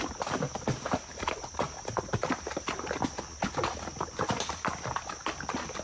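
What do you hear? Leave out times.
Horse hooves clopping at a walk over the stones of a wet, rocky creek bed.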